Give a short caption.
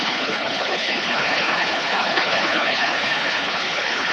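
Diesel-electric locomotive (Pakistan Railways HGMU-30R) rumbling up.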